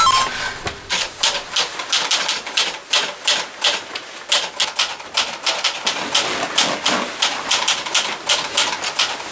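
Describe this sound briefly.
Steady ticking of a quartz wall clock.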